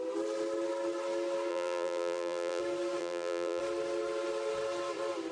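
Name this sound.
steam whistle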